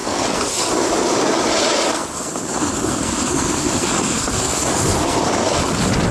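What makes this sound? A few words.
wind and snow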